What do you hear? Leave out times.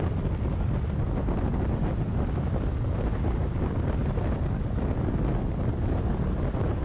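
Steady wind buffeting on the microphone of a camera on a moving car, over the car's road and tyre noise.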